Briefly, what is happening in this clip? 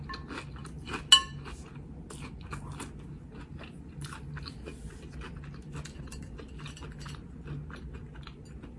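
Close-miked chewing of a crunchy fried corn dog with a panko crust: a run of small crisp crunches and crackles over a faint low hum.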